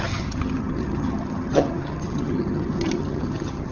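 Serrated table knife spreading soft cream cheese onto toast: a few faint scrapes and clicks over a steady low background rumble.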